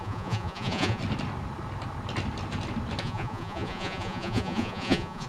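Battery-powered Trackmaster toy train running along plastic track: a steady small-motor whine with irregular clicks and rattles from the wheels and cars, the loudest click about five seconds in.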